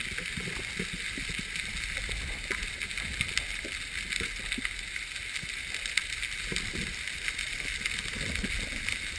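Underwater sound through a GoPro's waterproof housing during a spearfishing dive: a steady hiss with scattered faint clicks and low knocks. Near the end the hiss drops away and water sloshing takes over as the camera comes up toward the surface.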